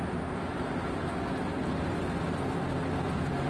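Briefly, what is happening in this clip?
Steady engine drone and road noise heard from inside an intercity bus cruising on a highway, with one short thump late on.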